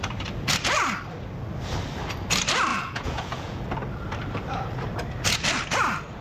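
Impact wrench fired in several short bursts on a ball-joint nut of a car's front suspension, each burst a sharp rattle, some trailing off in a falling whine, over a steady low rumble.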